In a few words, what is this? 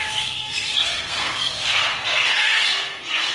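birds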